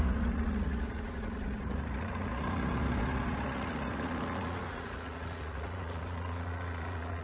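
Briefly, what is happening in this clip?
Golf cart's engine running as it creeps along a rough wooded dirt trail, its low note stepping up and down a few times with the throttle.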